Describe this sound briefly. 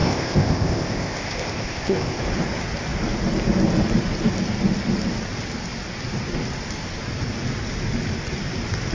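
Steady rain falling.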